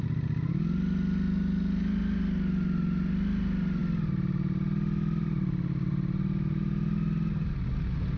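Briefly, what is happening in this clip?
Ducati Panigale V4S's 1,103 cc V4 engine and exhaust running at low revs, with several short rises and drops in pitch as the throttle is opened and closed.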